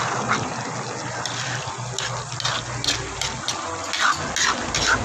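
Metal ladle stirring a thick coconut-milk stew in a large aluminium wok, the liquid sloshing and the ladle scraping and clicking against the pan, more often from about halfway through. The stirring is kept up so the coconut milk does not curdle.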